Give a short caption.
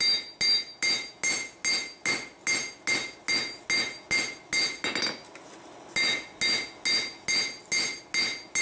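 Hand hammer striking a red-hot Heller file (farrier's rasp) on a steel anvil to flatten its teeth.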